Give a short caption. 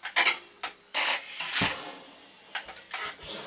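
Clicks, scrapes and knocks of small jeweller's tools being handled.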